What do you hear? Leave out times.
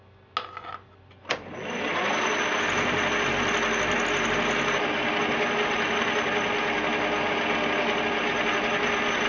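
A few sharp metal clicks of wrenches on a collet nut.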